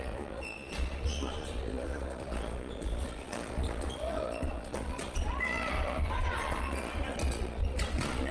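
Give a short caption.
Busy indoor sports hall during badminton play: scattered sharp racket-on-shuttlecock hits and shoe squeaks on the wooden court floor, with voices of players and spectators in the echoing hall.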